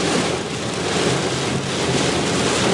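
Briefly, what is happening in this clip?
Heavy storm rain beating on a car's windshield and roof, heard from inside the cabin: a steady rushing hiss that swells and eases.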